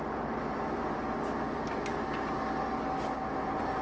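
Ganesh GT-3480 hollow spindle engine lathe running steadily in its high spindle-speed range, an even gear hum and whine from the headstock, with the power cross feed driving the cross slide. A few faint ticks sound over it.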